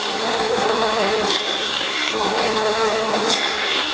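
Benchtop jointer running, its cutterhead taking a thin shaving cut along the glue edge of a wooden guitar body blank as the board is fed across, with a steady motor whine under the hiss of the cut.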